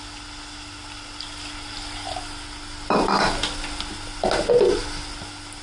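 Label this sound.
spoon and pot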